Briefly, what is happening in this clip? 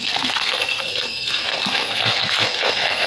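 Irregular rustling, crackling and scraping of hands and tools working into a stingless bee nest inside a tree hollow, over a steady high-pitched insect drone.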